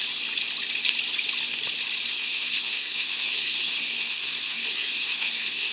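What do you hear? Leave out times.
Koi pond water trickling steadily.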